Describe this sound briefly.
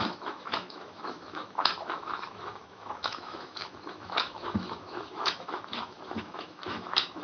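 Close-up eating sounds: wet chewing, lip smacking and crunchy bites from a person eating chewy beef and chicken intestines in spicy sauce with rice and raw vegetables.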